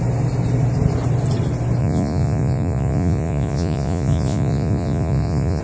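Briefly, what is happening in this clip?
Bathroom tap running a thin, steady stream of water into the sink, with a few faint ticks.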